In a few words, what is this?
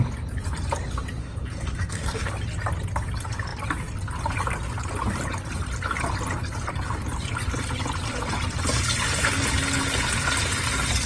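liquid pouring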